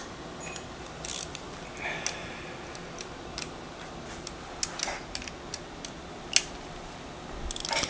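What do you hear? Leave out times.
Metal hand tools and bolts clinking and clicking in short, scattered taps as parts are unbolted from a Honda H22A4 engine.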